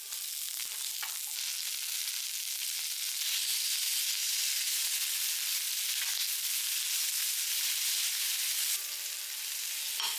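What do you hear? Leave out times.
Food sizzling as it fries in a hot pan, a steady loud hiss.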